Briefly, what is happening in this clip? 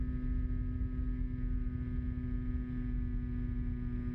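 Onboard sound of a radio-controlled model airplane in cruise: its motor and propeller running at a steady, unchanging pitch, over a low rushing rumble.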